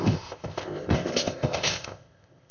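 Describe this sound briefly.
Kitchen work sounds.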